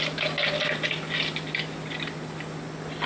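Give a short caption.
Milk pouring from a carton into a plastic cup.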